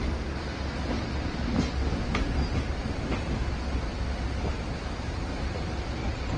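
Passenger train running on the track: a steady low rumble with a few sharp clicks of wheels over rail joints in the first half.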